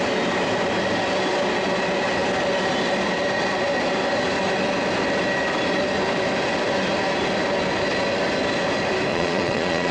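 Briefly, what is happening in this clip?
Freight cars of a mixed freight train rolling past at steady speed, their steel wheels running on the rails with a continuous loud noise and steady high tones held over it, like a faint wheel squeal.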